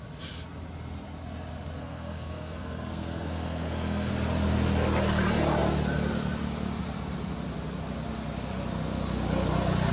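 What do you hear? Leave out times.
Steady high-pitched drone of insects. Two vehicles pass, each swelling up and fading away.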